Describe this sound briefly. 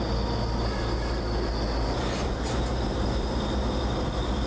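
Steady engine and road rumble from a moving vehicle driving in traffic.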